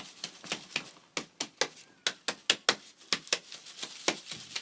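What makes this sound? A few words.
taps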